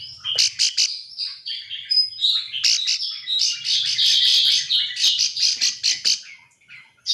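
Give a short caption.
Plain prinia (ciblek sawah) calling.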